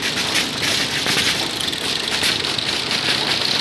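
Date-grading conveyor machine running, with a steady, dense rattle and clatter of dates moving along the metal conveyor and chutes.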